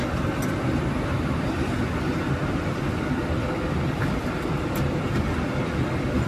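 Steady low rumble of cabin noise inside an electric AC sleeper bus, with no engine note.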